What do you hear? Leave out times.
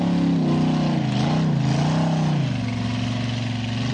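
Formula offroad (torfæra) buggy's engine revving hard and dropping again and again as the driver works the throttle up a steep dirt climb.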